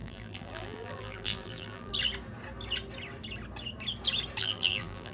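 Pet budgerigars chirping: short, high chirps and squawks scattered through, coming more often in the second half.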